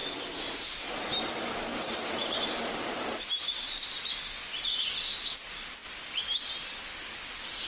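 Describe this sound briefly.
Small birds chirping and twittering, many short calls overlapping over a faint steady hiss.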